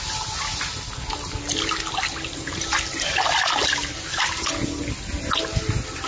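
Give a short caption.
Hands groping and sloshing through shallow muddy water.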